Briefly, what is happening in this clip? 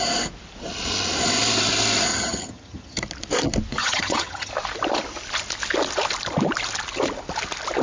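Mute swan splashing and bathing in shallow lake water.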